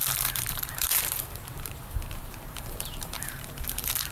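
Thin plastic wrapper crinkling as it is bitten and pulled at by hand, in irregular crackles with the sharpest one about a second in.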